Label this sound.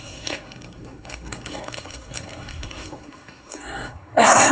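cough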